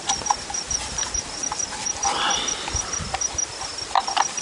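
Mostly quiet handling of a bolt and washer being slid into the hole of a Timbren rubber bump stop: faint scattered metal clicks, with two sharper clicks about four seconds in.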